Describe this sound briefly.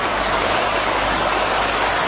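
Small waterfall.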